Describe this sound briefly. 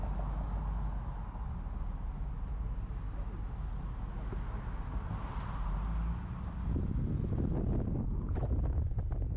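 Steady low rumble of street traffic with wind buffeting the microphone.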